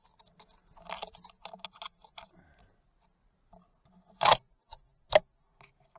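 Handling noise on a rifle with a scope-mounted camera: a flurry of small clicks and rustles, then two sharp loud clicks about a second apart and a fainter one a second later.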